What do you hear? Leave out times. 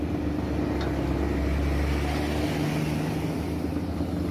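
Tractor-powered wood chipper running, with the engine driving it steadily throughout.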